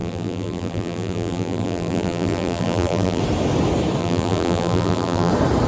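Ocean waves breaking and washing up a sandy beach: a steady rush of surf that swells louder toward the end.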